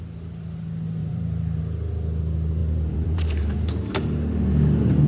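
A low, steady rumble that grows louder, with three sharp clicks a little past halfway.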